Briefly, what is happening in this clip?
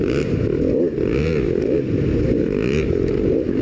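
Dirt bike engine heard from on board, revving up and down without a break as it is ridden hard, with scattered knocks and scrapes of the bike against the track and obstacles.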